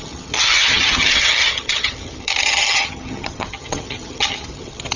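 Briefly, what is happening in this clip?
Hard plastic LEGO Technic pieces clicking and scraping as they are handled and pressed together, with pins and small parts pushed into a lime-green beam. Many short clicks.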